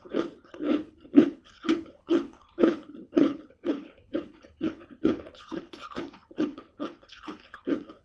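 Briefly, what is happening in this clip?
Crushed ice being bitten and chewed close to the microphone.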